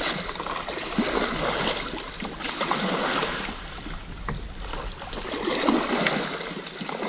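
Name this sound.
kayak paddle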